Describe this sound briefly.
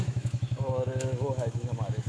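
Motorcycle engine idling with a steady, rapid beat.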